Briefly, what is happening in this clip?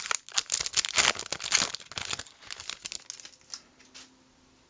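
Foil wrapper of a Topps Chrome baseball card pack being torn open and crinkled by hand.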